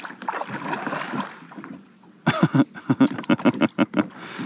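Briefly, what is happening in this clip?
Kayak paddle splashing and knocking against a kayak's hull as the stuck boat is rocked and paddled to free it from a stump.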